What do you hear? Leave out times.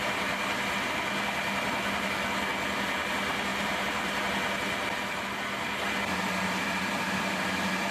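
Milling machine starting up and running steadily while a drill cuts into a brass casting, a constant motor and spindle hum with a few steady tones.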